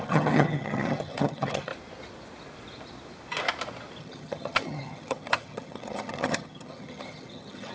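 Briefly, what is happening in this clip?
Clicks and knocks of the unit being handled.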